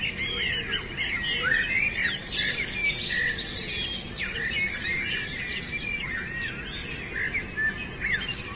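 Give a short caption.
Small songbirds chirping and twittering, many calls overlapping.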